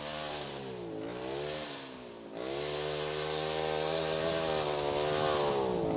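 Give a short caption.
The 26cc two-stroke petrol engine of a 1/5-scale Rovan RC sport truck running at speed, its pitch repeatedly rising under throttle and dropping away.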